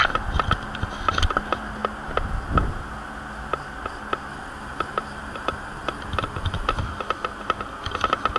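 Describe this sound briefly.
Handling noise from drawing paper and a pencil.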